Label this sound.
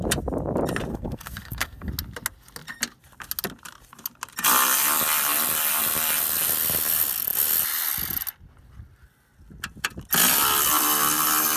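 power tool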